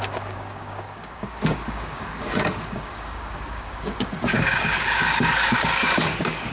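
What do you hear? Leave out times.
A socket ratchet and plastic air filter housing being worked on a VW Up! engine: irregular clicks, knocks and rattles as the box screws are undone and the housing lid is handled.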